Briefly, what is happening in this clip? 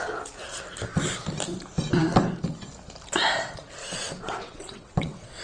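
Close-up eating sounds at a table: chewing, lip-smacking and slurping, with small clicks of a spoon and fingers on plates.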